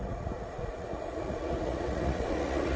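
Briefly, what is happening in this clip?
Passenger train hauled by an EP09 electric locomotive rolling along the track.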